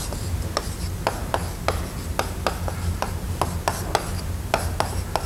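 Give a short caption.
Chalk tapping and scraping on a blackboard as it writes.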